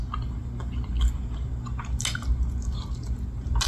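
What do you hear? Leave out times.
Close-miked chewing of chicken wings, the meat bitten and eaten off the bone.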